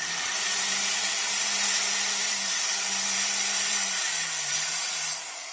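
Handheld electric saw running and cutting porcelain tile: a steady hiss of cutting over the motor's hum. The motor winds down about three and a half seconds in and stops near the end.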